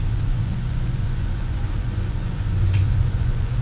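Steady low hum throughout, with a single short, high click about three seconds in from the metal parts of a four-bladed knife that separates into two halves being handled.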